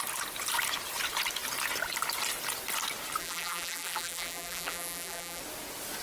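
Water splashing and trickling in a plastic bowl as a hand washes chilies and kaffir lime leaves in it, a quick run of small splashes that stops about four and a half seconds in.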